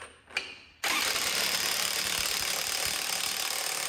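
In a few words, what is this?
impact wrench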